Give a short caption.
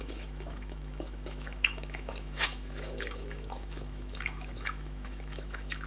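Eating sounds of two people eating fufu and fish pepper soup by hand: wet chewing, lip smacks and sharp mouth clicks, scattered unevenly.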